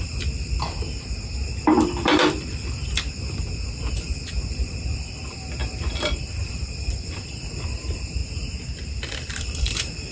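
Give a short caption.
Night insects, crickets among them, trilling steadily in several high tones.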